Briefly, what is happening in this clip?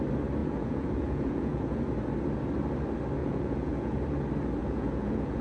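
2001 Bard 3-ton wall-mounted heat pump running steadily in heat mode, a low hum under a broad rush of fan and airflow noise.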